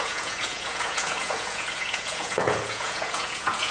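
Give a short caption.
Hot oil frying in a pan, a steady sizzling hiss, with two sharp clicks.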